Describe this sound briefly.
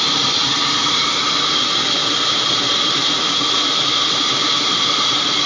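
Large vertical band saw running and ripping a red mahogany plank lengthwise into thin strips: a steady sawing hiss with several held tones in it, unbroken throughout.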